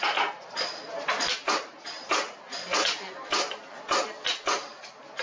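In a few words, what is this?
sword handle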